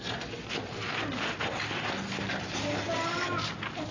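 Scissors cutting a brown kraft-paper pattern, with short crisp snips and the paper rustling as it is handled.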